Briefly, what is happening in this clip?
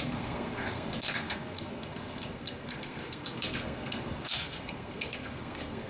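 Scattered sharp clicks and metallic clinks of steel parts and hand tools being handled while a ball-screw mounting plate is fitted to an aluminium extrusion frame.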